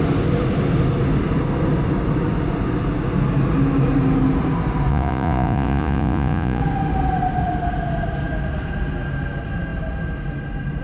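A Seoul Subway Line 5 electric train running past the platform: a steady rumble of wheels on rail with a motor whine that glides slowly lower in pitch. The whole sound fades steadily as the train moves on.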